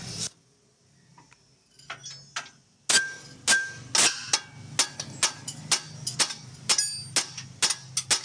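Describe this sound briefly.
Hammer blows on metal.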